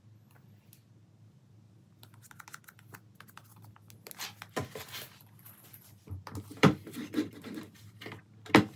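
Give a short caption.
Handling noise from a laptop in a hard plastic shell case: scattered clicks, taps and rubbing as it is turned over and laid on a table.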